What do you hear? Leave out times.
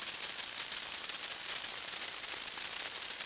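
Steady radio static hiss with a constant high-pitched whine, as recorded from the audio channel of an analog FPV video link.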